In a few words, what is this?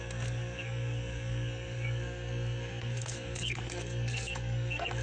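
quail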